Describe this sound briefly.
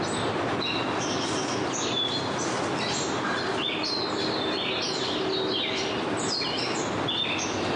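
Birds chirping and whistling in many short, varied notes over a steady rushing background noise.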